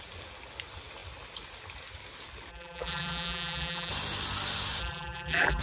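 Pumpkin dough balls deep-frying in hot oil in an iron wok: a dense, steady sizzle that starts abruptly about two and a half seconds in, after a quiet start. A few sharp clicks come near the end.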